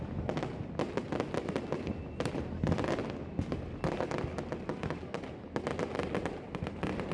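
Aerial fireworks display in full barrage: a dense, unbroken run of rapid, overlapping bangs and crackles from shells bursting one after another.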